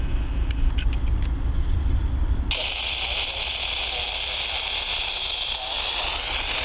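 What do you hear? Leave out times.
Diesel freight locomotives idling with a steady low rumble.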